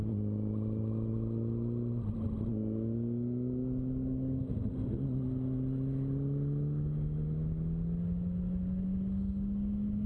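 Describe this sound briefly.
Yamaha R1's inline-four engine running under way, its pitch holding.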